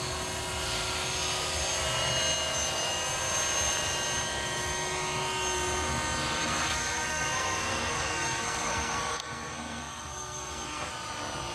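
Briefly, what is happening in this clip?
Align T-Rex 500 electric RC helicopter flying: the whine of its brushless motor and gears over the rotor blades. The whine rises and falls in pitch as it manoeuvres.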